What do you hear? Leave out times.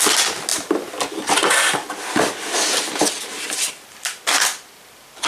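Plastic Lego parts bags crinkling and rustling as they are handled and pulled out of the cardboard box.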